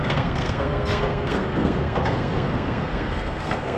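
Car assembly-line ambience: a steady mechanical hum with scattered light clicks and knocks from tools and fixtures.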